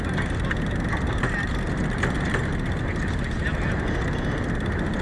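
Steady rush of wind buffeting the microphone, mixed with water rushing past the hull of a sailboat under way, with a few faint ticks.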